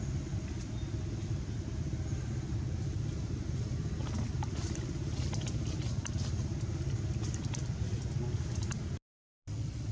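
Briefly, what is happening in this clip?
Steady outdoor background rumble like road traffic.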